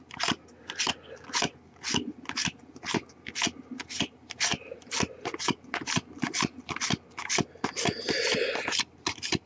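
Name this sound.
trading cards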